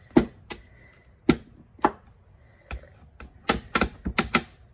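Clear acrylic stamp block with a photopolymer stamp knocking and tapping on an ink pad as the stamp is inked: a few separate knocks, then a quick run of about six taps near the end.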